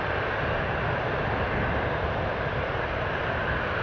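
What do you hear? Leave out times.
Airbus A320 airliner's jet engines during touchdown and landing roll on a wet runway.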